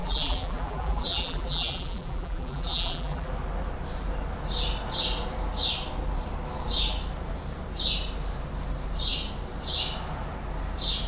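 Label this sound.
bird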